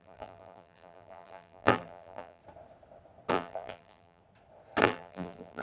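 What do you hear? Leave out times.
A mini basketball thudding against an over-the-door hoop's backboard and the door, and bouncing on the floor.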